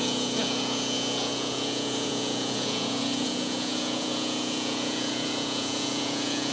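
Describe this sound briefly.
Pressure washer running steadily: a constant motor hum under the hiss of its water jet spraying into a radiator core to wash out dust.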